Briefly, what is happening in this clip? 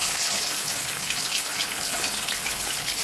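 Needlefish pieces frying in hot oil in a nonstick frying pan: a steady sizzle with fine crackling.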